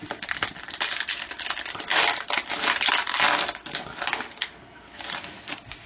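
Foil wrapper of a hockey card pack crinkling as it is opened by hand and the cards are pulled out. The crackling is densest in the middle and thins to a few light clicks near the end.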